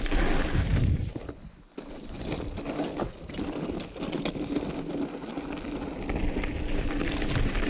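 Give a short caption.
Commencal mountain bike ridden over loose rocky scree: tyres crunching on stones and the bike rattling with constant small clicks, picked up by a camera mounted on the rider.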